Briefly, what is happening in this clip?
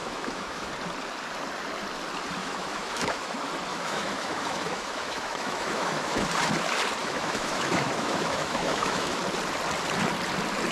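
Creek water rushing and crashing, a steady rush that grows gradually louder, with a few brief knocks.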